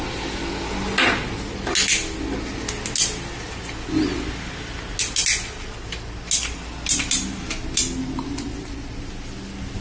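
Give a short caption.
Small metal parts of a Colt Single Action Army-style CO2 revolver clicking as its cylinder and loading gate are turned and worked by hand during oiling: about a dozen short, sharp clicks at irregular intervals.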